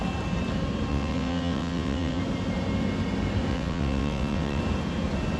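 Doosan crawler excavator's diesel engine running steadily under load while the bucket digs into earth and rock.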